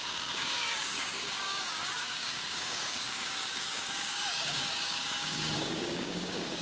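Steady rushing roar of a high waterfall far below, an even hiss that holds without a break.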